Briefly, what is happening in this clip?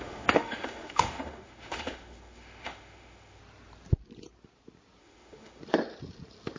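Household handling noises: scattered light knocks and clicks around a front door.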